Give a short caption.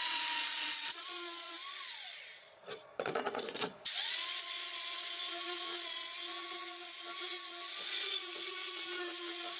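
Angle grinder with a sandpaper disc grinding rust and paint off a rusty metal vending-machine base.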